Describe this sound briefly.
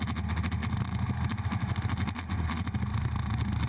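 Buell XB9SX's air-cooled V-twin engine running steadily at road speed, with heavy wind noise on the handlebar-mounted camera's microphone.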